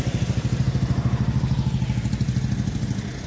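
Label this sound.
diesel locomotive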